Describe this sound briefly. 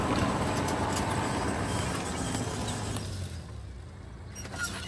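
Tractor engine running under load while it pulls a rotary tiller and seeding rig through the soil, with the tiller churning earth.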